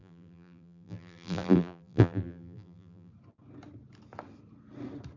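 Objects being handled close to the microphone: a brief rustle, then irregular clicks and knocks. The loudest is a sharp knock a little over two seconds in, with a few lighter ones near the end.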